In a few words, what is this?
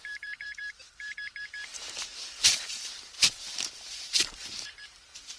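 pinpointer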